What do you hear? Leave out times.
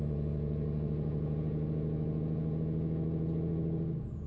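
Kenworth W900 semi truck's diesel engine heard from inside the cab, pulling steadily and upshifting through the manual gearbox.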